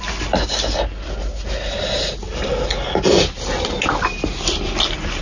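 Close-miked eating sounds: chewing and the soft rubbing of fingers working rice and fish by hand, with scattered small clicks. A louder short sniff comes a little past three seconds, as a tissue is wiped at the nose.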